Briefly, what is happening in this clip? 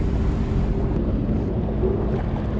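Jet ski engine running steadily at cruising speed, with water rushing and splashing against the hull and wind buffeting the microphone.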